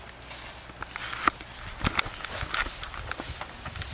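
Footsteps through dry brush, mixed with camera handling: irregular crunches and knocks that start about a second in.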